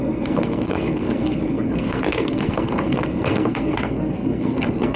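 A folded paper collector's sheet being unfolded and handled: soft rustling and crinkling of paper, with many small irregular crackles.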